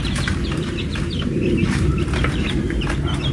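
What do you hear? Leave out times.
A flock of two-week-old chicks peeping and cheeping continuously while they peck grain from a plastic feeder tray, with many small sharp ticks among the calls.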